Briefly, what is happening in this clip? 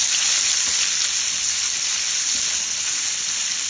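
Cooking oil sizzling in a metal wok, a thin hiss with scattered pops.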